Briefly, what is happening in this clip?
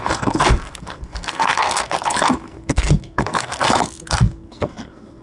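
Wrapping and foil packs of a retail box of hockey cards being torn open and crinkled by hand, in irregular bursts of rustling with pauses and a few light clicks between.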